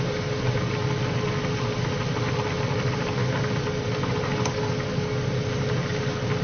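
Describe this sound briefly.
Kitchen range hood fan running with a steady drone and a held hum, which the owner puts down to its uncleaned rotating fan (the filter itself is clean). A ladle clinks faintly against the saucepan a few times as the pot is stirred.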